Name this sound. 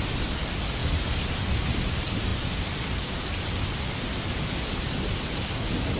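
rain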